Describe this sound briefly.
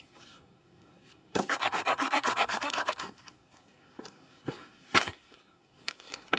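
Firewood being handled: sharp knocks and cracks of wooden sticks.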